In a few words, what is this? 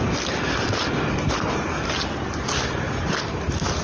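footsteps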